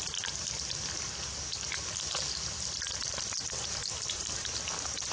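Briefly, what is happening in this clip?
Flour-coated whole fish deep-frying in hot oil in a wok.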